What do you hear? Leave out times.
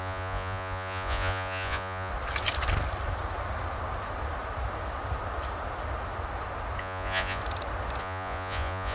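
Eurasian nuthatch pecking at sunflower seeds on a wooden feeder tray: irregular sharp taps and knocks, in clusters.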